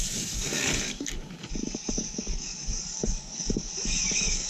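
A cast with a spinning rod and reel, then the reel being cranked to retrieve the lure: a brief whoosh at the start, a sharp click just over a second in, then a steady high whir with light ticks as the line is wound in.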